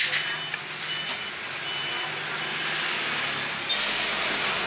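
Street traffic running close by, swelling louder through the middle and end as a vehicle passes, with a low engine hum and a few short high beeps. A metal ladle clatters against the pot and takeaway box at the start.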